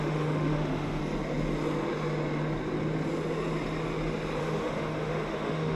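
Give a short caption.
Jet ski engine powering a flyboard.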